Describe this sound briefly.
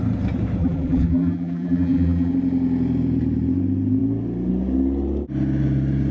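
Mazda Miata's engine running as the car drives across a parking lot, its pitch falling and rising as it slows and speeds up.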